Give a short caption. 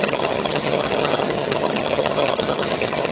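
Hand-turned stone quern grinding dried corn: a steady, rough grinding of stone on stone over crushing kernels.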